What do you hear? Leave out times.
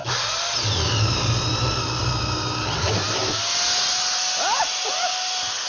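A 120-volt Master Mechanic corded drill running on 208 volts, overdriven and spinning fast with a high whine.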